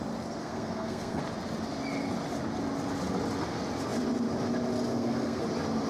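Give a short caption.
Lisbon heritage trams on route 28 running along street rails.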